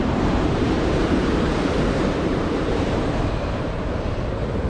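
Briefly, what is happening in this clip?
Wind rushing over the microphone of a paraglider pilot's camera in flight: loud, continuous airflow noise, heaviest in the low rumble and rising and falling a little as the air gusts.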